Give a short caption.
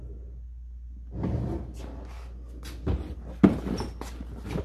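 A cardboard box being handled and turned over, with rustling, rubbing and scattered knocks.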